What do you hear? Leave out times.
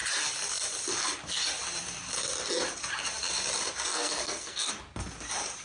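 Inflated latex twisting balloons rubbing and squeaking against each other as one long balloon is wound in a spiral around another.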